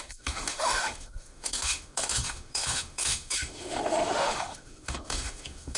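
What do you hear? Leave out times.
A metal spoon stirring rice, sprouted beans and water in a steel pressure cooker. Swishing sloshes alternate with many sharp clinks and knocks of the spoon against the pot.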